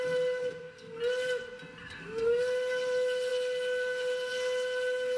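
Steam locomotive whistle sounding the grade-crossing signal: a long blast that ends about half a second in, a short toot, then another long blast from just under two and a half seconds in. The whistle keeps one steady chime pitch.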